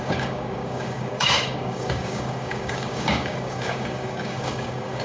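A long black metal rod from a delta 3D-printer kit knocked and set down on a tabletop: a sharp metallic clank with a short ring about one and a half seconds in, then a lighter knock about three seconds in.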